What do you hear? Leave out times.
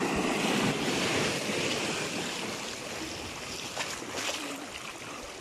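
Small ocean waves washing in among shoreline rocks.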